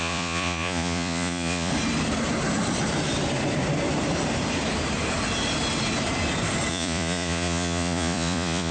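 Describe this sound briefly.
Freight train of autorack and intermodal cars rolling steadily past, a continuous rumble and clatter of wheels on rail.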